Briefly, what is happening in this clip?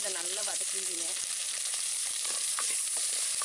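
Shallots and garlic frying in hot oil in a clay pot: a steady sizzle with fine crackling spatter, stirred with a ladle.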